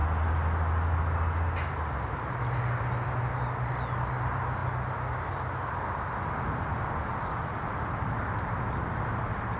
Contención Island Day 53 outer southwest - Walking to the sounds of Contención Island Day 53 Friday February 26th
The Drive Moor Place woodlands Oaklands Avenue Oaklands Grandstand Road Town Moor
A skylark murmers
reluctant to sing
in February sunshine
Flows of people
crisscross the moor
Jackdaw and common gull stand
as crows lumber into the wind
England, United Kingdom